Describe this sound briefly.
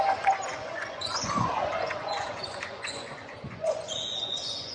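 A basketball being dribbled on a hardwood court, with repeated bounces, brief sneaker squeaks and players and spectators calling out, all echoing in a large gym.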